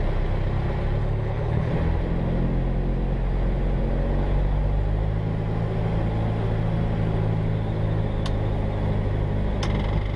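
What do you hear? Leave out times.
Jabiru light aircraft's air-cooled engine and propeller running steadily at low power, heard from inside the cabin.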